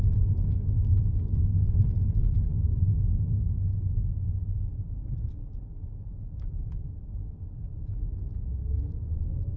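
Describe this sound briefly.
Car interior road noise while driving: a steady low rumble of engine and tyres on a wet road.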